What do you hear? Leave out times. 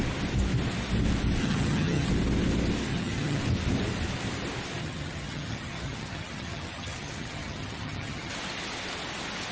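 Thunderstorm: steady rain throughout, with two long rolls of thunder.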